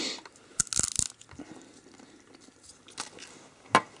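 A bite taken from a crisp wafer bar: a few sharp crunches in the first second and a half, then quieter chewing.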